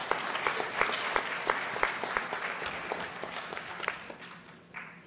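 Audience applauding, with a few individual claps standing out sharply, dying away about three and a half to four and a half seconds in.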